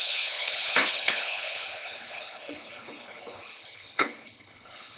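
Chopped tomatoes sizzling in hot oil and fried onions in a pressure cooker while a wooden spatula stirs them. The sizzle is loudest at first and slowly dies down. The spatula knocks sharply against the pot three times.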